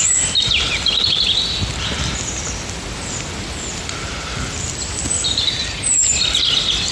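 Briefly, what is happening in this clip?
Songbirds singing faintly in woodland: several bursts of high chirping and trilling phrases.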